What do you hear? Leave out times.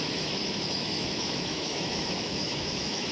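Freight train passing.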